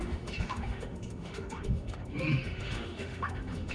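Water sloshing and lapping close around a camera held at the surface, with irregular small splashes and drips.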